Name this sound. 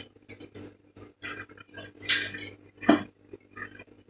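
sewing machine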